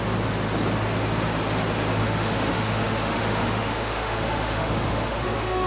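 A small sailboat's inboard engine running under way, with a steady low drone, over the wash of water along the hull.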